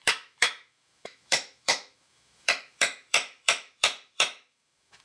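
Hammer blows setting grommets into fabric on a wooden board: about a dozen sharp strikes in quick runs of two to four, roughly three a second, stopping about a second before the end.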